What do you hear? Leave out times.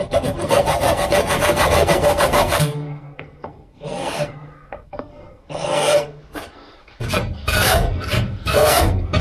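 Hand tools working a wooden hammer handle clamped in a vise, a tenon saw and a file rasping across the wood.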